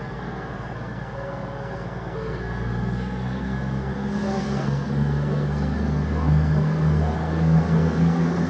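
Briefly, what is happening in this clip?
CrossCountry Voyager diesel multiple unit's underfloor diesel engines running with a steady hum as the train draws slowly into the platform.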